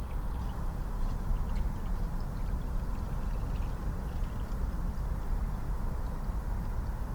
23:09 Berlin, Königsheide, Teich
(remote microphone: AOM 5024HDR/ IQAudio/ RasPi Zero/ 4G modem)
Deutschland, April 2021